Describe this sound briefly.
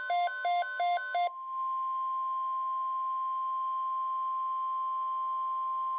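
NOAA Weather Radio SAME alert data: three short buzzy end-of-message bursts.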